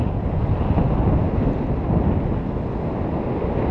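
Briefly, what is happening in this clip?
Airflow of a paraglider in flight buffeting the camera microphone: a loud, rough wind rumble.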